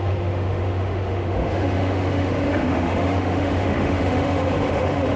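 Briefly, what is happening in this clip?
Caterpillar 336 Next Generation hydraulic excavator's diesel engine running steadily, with a whine from the hydraulics.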